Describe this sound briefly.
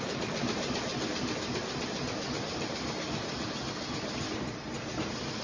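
Plastic bag-making machine running steadily, a fast, even mechanical clatter over a continuous machine hum.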